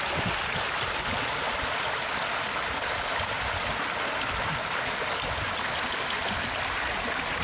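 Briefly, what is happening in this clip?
Steady rush of flowing water, with a few faint knocks or splashes now and then.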